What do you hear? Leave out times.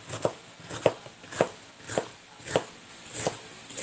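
Kitchen knife slicing bitter melon into thin strips on a white cutting board.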